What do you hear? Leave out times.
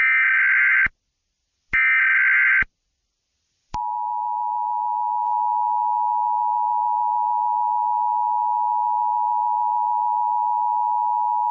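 Emergency Alert System SAME header.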